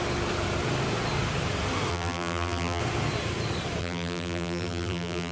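Steady outdoor background noise of distant road traffic, a continuous low rumble with an on-and-off hum, and a few faint high chirps in the second half.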